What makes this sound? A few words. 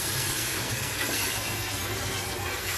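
pouring water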